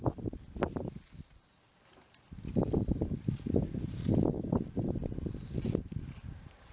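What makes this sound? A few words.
corn leaves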